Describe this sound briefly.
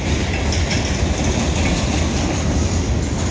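Freight cars of a Pan Am Railways local train rolling past, their wheels clicking over the rails over a steady low rumble.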